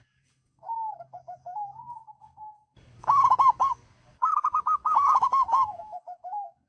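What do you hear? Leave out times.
Zebra doves (perkutut) calling, phrase after phrase. Loud runs of quick staccato coo notes alternate with softer, lower, wavering coos.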